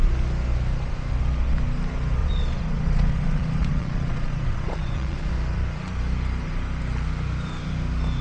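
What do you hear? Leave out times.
A steady low engine hum, with faint short high chirps and a few light clicks over it.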